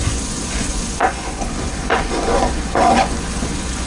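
Squash, zucchini and mushrooms sizzling in a stainless steel skillet. Four sharp knocks about a second apart come as sliced tomatoes are added to the pan.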